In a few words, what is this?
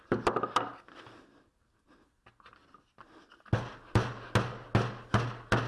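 mallet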